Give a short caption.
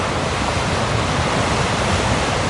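Ocean waves breaking and washing over rock ledges.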